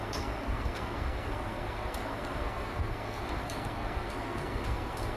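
Light, scattered metal clicks, about one a second, as an Allen key works the screws out of a Predator carburetor's base plate, over a steady low hum.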